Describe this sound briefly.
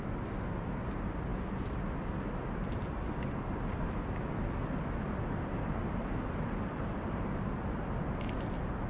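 Steady wind rumble on an action camera's microphone, a loud, even low noise without break, with a few faint ticks on top.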